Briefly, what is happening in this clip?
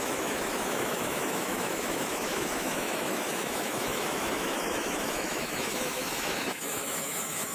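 Band saw running and ripping lengthwise through an old weathered wooden beam, a steady sawing noise.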